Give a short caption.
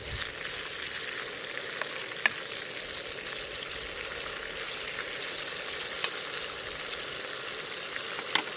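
Olive oil sizzling steadily in a pan of ajillo, with a few sharp pops.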